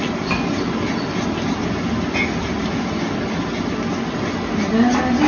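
Pen scratching on paper in short, repeated drawing strokes. Near the end a voice starts humming a held note.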